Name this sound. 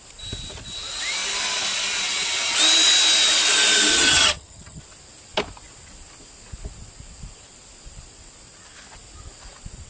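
drill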